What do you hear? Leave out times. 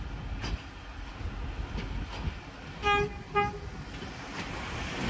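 Convoy of diesel track maintenance machines rolling past on the rails at low speed.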